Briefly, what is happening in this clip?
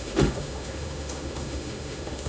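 Small metallic clicks and taps of a steel Allen key and hands on an air rifle's stock screw and tube.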